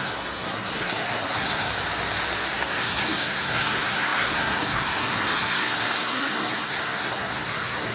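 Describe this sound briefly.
Model railway trains running on the layout's track.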